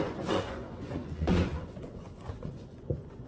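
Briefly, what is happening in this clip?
Kitchen handling sounds: items and utensils moved about at the counter.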